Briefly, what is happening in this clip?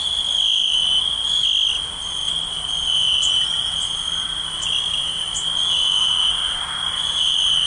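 Crickets chirping at night in a continuous high trill that pulses slightly.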